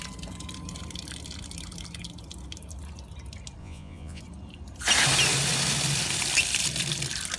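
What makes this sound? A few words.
water discharge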